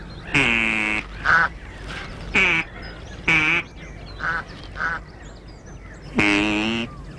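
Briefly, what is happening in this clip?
Ducks quacking.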